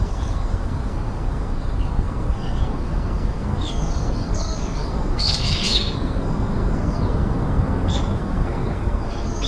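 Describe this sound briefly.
Small birds chirping and singing in short repeated phrases over a steady background hiss.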